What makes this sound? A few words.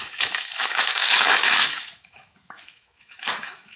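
packing tape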